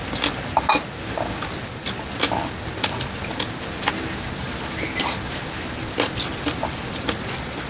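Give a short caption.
Small, scattered clicks and smacks of people eating with their hands: chewing, lip smacks and plates being handled.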